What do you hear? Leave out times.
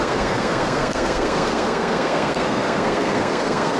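Mountain stream water flowing steadily, an even, unbroken rush of running water.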